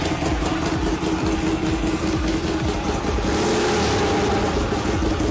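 Hyosung Comet GT V-twin motorcycle engine running through a modified exhaust that leaks at several joints, giving a really nasty exhaust note. The revs rise a little about three and a half seconds in.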